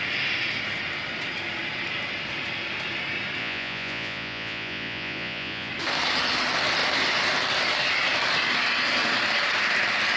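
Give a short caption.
Running sound of a Tenshodo HO-scale 500 Series Shinkansen model, its ESU LokSound decoder playing train running noise over the model's wheels on the track: a steady rushing noise.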